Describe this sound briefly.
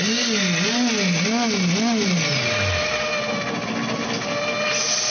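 Concrete poker vibrator running in freshly poured concrete.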